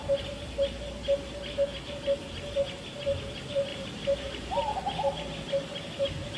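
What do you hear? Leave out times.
Outdoor wildlife ambience.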